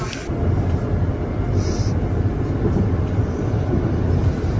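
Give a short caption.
Subway train running, heard from inside the carriage: a steady low rumble.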